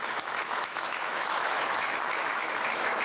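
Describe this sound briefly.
Audience applauding.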